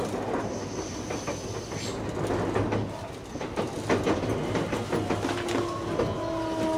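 Interior running sound of a JR West 321 series electric train with a Hitachi IGBT VVVF inverter: steady rumble with the clickety-clack of wheels over rail joints. Near the end, short steady inverter tones step down in pitch, typical of the motors braking as the train slows for a station.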